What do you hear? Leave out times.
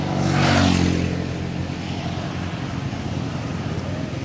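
Road traffic.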